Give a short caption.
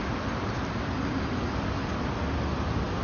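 Street traffic.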